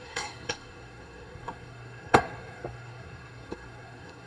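Hand tools clinking and tapping on a driveshaft U-joint in its yoke: a handful of short, sharp metallic clicks, the loudest a little past the middle, over a steady low hum.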